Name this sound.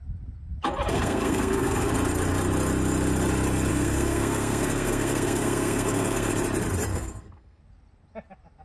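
jet ski engine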